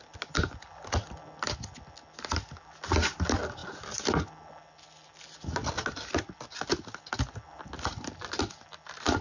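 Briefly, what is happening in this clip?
Thin clear plastic blister tray crinkling and popping as soft clay discs are pressed out of its cups, in irregular runs of sharp crackles and clicks with short pauses between.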